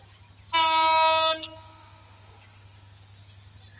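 A single horn blast from a train, most likely the approaching locomotive: one steady note held for just under a second, starting and stopping abruptly, with a faint tail after it.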